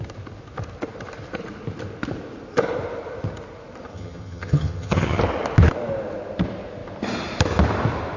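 Basketball being handled in freestyle tricks: irregular slaps of the ball against hands and bounces on a wooden floor, with the loudest, deepest thump about five and a half seconds in.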